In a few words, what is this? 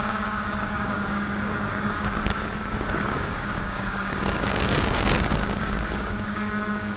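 drone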